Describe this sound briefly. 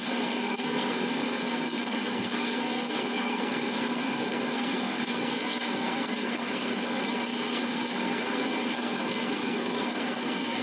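Small aquarium running: water bubbling and trickling over a steady electric hum from the tank's pump.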